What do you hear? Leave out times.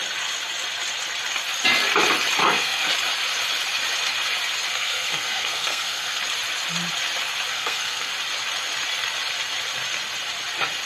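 Chicken pieces sizzling in a hot stainless steel frying pan.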